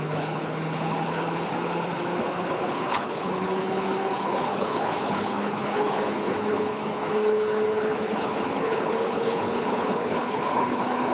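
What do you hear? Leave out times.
Electric tram running along its track, heard from inside the car: a steady rumble of wheels on rail.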